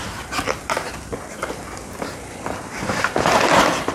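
Cardboard box being handled: a few sharp clicks and taps from the flaps, then near the end a longer rustling scrape as the servo controller is slid out of the cardboard packaging.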